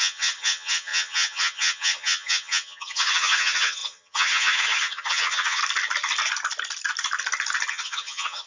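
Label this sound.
spray bottle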